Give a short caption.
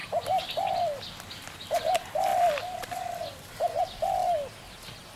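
A dove cooing over and over.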